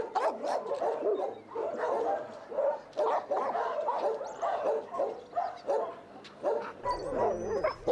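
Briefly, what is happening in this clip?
Dogs barking.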